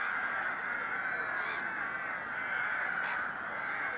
Lithuania, Utena, town birds
crows and gulls and smaller things